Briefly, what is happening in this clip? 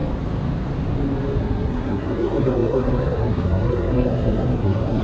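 Street traffic: a motor vehicle's engine running close by.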